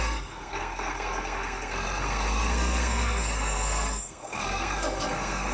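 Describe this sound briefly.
Wheel loader's diesel engine running steadily under load as it tows a disabled tractor on a tow bar.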